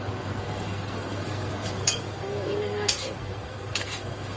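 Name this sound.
wok spatula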